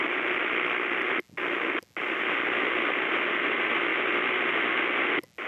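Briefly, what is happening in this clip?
AM radio receiver giving out loud, steady static hiss between stations on the medium-wave band at night.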